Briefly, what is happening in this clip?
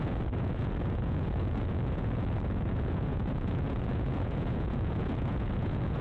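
Propeller and motor of a radio-controlled Super Cub model plane, heard from its onboard camera and buried under heavy wind rushing over the microphone as it takes off from the water and climbs. A steady loud rushing noise with no clear pitch.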